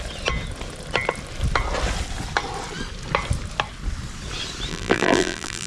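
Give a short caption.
A white plastic spoon stirring a tomato, sausage and egg stew in a large enamel pan over a campfire, with about ten sharp taps of the spoon against the pan.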